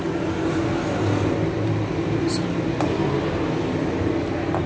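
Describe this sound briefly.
Wire hand whisk beating pancake batter in a bowl: a steady wet stirring noise, with a few scattered light clicks of the wires against the bowl, over a low steady hum.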